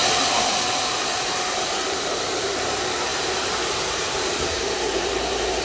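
Hand-held hair dryer blowing steadily, a constant rush of air with a faint whine.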